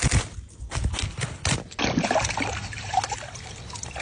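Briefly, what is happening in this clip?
Water from a garden hose running into a plastic tub that a dog sits in, sloshing and splashing around the dog. A few sharp thumps come first.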